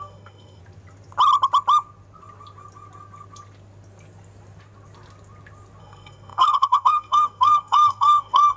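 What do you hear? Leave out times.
Zebra dove (perkutut) cooing.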